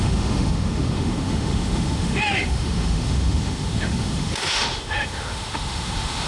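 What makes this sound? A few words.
gunshot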